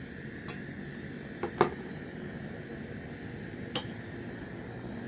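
Bulin gas camping stove's mesh burner running with a steady low hiss, freshly lit. Two short metallic clinks of cookware being handled, about one and a half seconds in and a louder one about three and a half seconds in.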